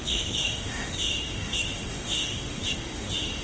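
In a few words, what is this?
animal chirp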